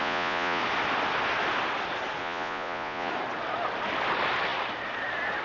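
Sea surf washing and breaking in the shallows: a steady, dense rush of water noise.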